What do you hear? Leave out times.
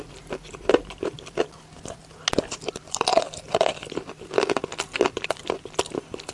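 Biting and chewing lumps of dried grey clay coated in wet clay slurry: dense crunching with sharp, irregular crunches throughout, mixed with wetter chewing.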